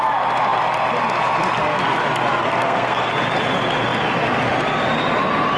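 Large arena crowd applauding and cheering, with many voices and high-pitched screams over steady clapping.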